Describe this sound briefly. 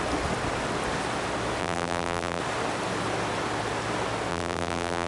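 Steady rushing of the flooded DuPage River running high and fast, a continuous even wash of water noise.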